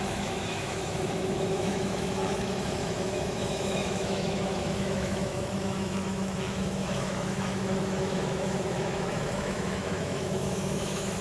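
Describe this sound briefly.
Helicopter hovering while running a hanging tree-trimming saw of about ten circular blades driven off its engine.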